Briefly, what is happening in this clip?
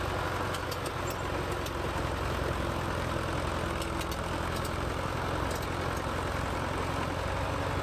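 Fordson County crawler tractor's engine running steadily as the machine pushes soil with its dozer blade.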